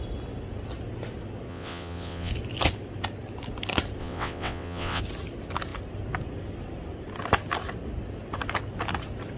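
Soft plastic wet-wipes packet crinkling and crackling as wipes are pulled out of it, in irregular clusters of sharp clicks, over a steady low hum.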